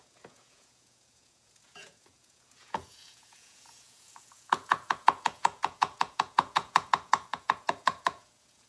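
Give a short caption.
A spoon clinking quickly and regularly against a metal measuring cup while stirring and scooping waffle batter.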